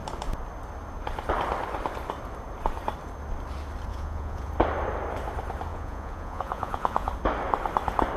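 Airsoft guns firing: scattered sharp pops and short bursts of rapid automatic shots, the quickest run of about seven shots in half a second coming near the end, mixed with rustling from close movement against camouflage netting.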